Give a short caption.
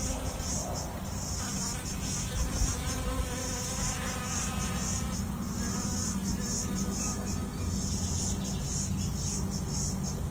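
Honey bees buzzing faintly as they fly in and out of a water dish.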